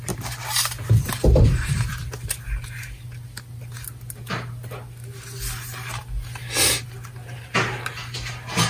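Paper rustling as the pages of a sticker book are handled and flipped, in short rustles every second or two. Two thumps about a second in are the loudest sounds, over a steady low hum.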